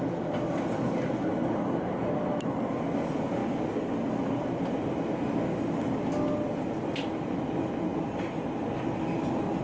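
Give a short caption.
Kanto Railway diesel railcar running along the track, heard from inside the driver's cab: a steady engine and wheel rumble with a few faint clicks from the rails.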